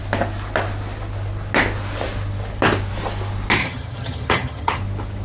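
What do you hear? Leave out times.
Steel stiletto heels clicking sharply on a ceramic tile floor, one click per step, in an irregular walking and stepping pace.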